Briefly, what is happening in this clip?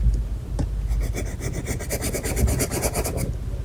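Colored pencil shading on spiral-bound sketchbook paper: a faint, steady scratchy rubbing from rapid back-and-forth strokes. It stops briefly several times as the pencil lifts off the page.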